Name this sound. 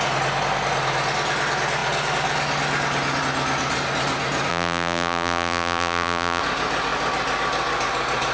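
motorcycle engine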